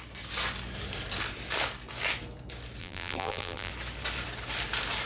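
Wrapping of a freshly boiled haggis being torn open and handled: scattered crinkling and rustling.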